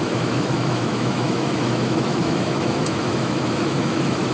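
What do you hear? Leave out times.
Steady road and engine noise of a car driving at freeway speed, heard from inside the cabin.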